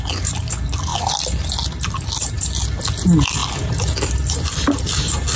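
Close mouth sounds of people eating by hand, with many small crisp crunches of prawn crackers (kerupuk) being bitten and chewed along with ketoprak. A short vocal sound about three seconds in is the loudest moment.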